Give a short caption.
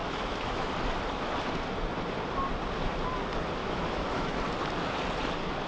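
Storm surf breaking and churning over a flooded shoreline, a steady roar driven by tropical-storm winds, with wind blowing on the microphone.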